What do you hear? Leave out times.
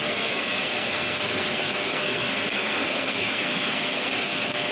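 Wood fire burning in a steel fire-pit bowl: scattered sharp crackles and pops over a steady rushing hiss.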